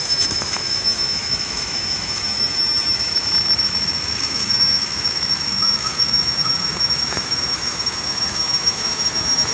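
An insect in the forest gives a steady, high-pitched whine on a single note that creeps slightly upward. Beneath it is the even hiss of a rocky river flowing nearby.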